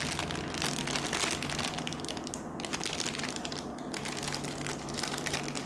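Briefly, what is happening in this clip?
Clear plastic packaging sleeve crinkling and crackling continuously as hands handle it and work a paracord survival bracelet out of it.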